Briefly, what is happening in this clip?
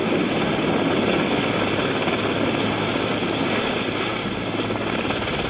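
Helicopter hovering low overhead with its bucket on a long line dipping from a fire-retardant dip tank, the rotor and engine running steadily.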